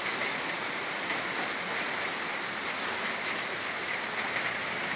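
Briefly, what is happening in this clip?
Heavy thunderstorm downpour pouring steadily onto a flooded street, an even hiss of rain hitting standing water.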